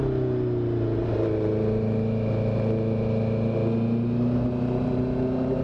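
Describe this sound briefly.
Honda CB650R's inline-four engine through an aftermarket SC Project-style full exhaust system, under way on the road.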